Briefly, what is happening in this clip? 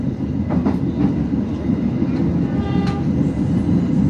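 Passenger train running on the rails: a steady low rumble with a few sharp clicks from wheels over rail joints.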